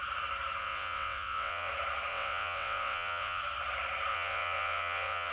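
Steady night chorus of insects: a dense, even drone that neither rises nor falls.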